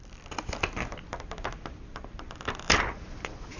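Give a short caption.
Paper protective sheet being peeled off a new smartphone's screen.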